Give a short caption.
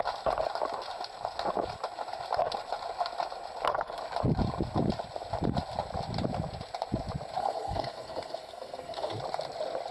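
Underwater sound picked up through a camera housing on a speargun.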